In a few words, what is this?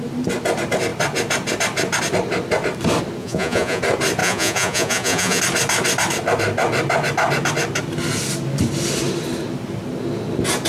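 pen on paper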